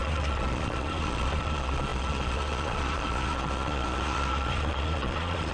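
Moped engine running steadily while riding along, with wind noise on the microphone.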